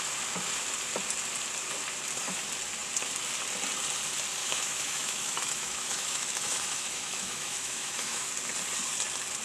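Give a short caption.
Morel mushrooms, onions and eggs sizzling steadily in sunflower oil in a frying pan, stirred with a wooden spatula, with scattered faint ticks.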